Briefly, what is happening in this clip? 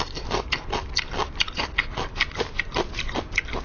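Close-miked eating of soft, sesame-glazed braised meat off the bone: steady wet chewing, biting and lip smacking, a dense run of sharp smacks and clicks.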